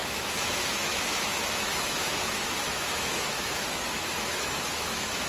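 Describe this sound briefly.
Steady hiss of a rain shower falling, heard from under a covered patio.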